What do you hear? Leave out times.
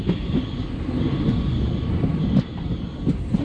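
Moving passenger train heard from beside the coach: a continuous heavy rumble of steel wheels running on the rails, with a few sharp clacks from the rail joints scattered through it.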